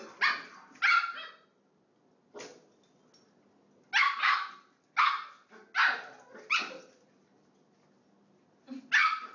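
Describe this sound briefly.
Puppies barking during rough play, in sharp single barks.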